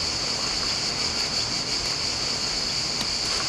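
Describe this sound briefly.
A steady chorus of insects in the summer heat, a continuous high-pitched drone that neither stops nor changes.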